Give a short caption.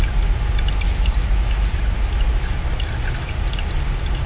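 Shallow stream of water running and splashing between rocks in a steady flow, with scattered small drips and plinks.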